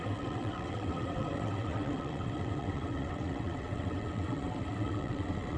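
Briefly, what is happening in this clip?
DART electric commuter train running along the platform.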